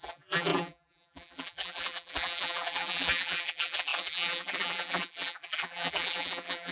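Foil wrapper of a Pokémon card booster pack being torn open and crinkled by hand: a few short rustles, then a dense run of crackling from about one and a half seconds in until shortly before the end.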